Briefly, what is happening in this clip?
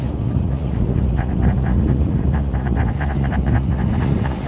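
Wind buffeting the microphone over a steady low rumble during a ride on a Garaventa CTEC high-speed quad chairlift.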